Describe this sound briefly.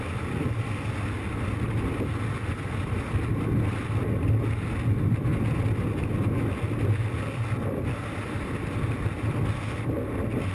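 Skydiving freefall wind blasting across the camera's microphone: a loud, steady rushing roar that gusts a little but never lets up.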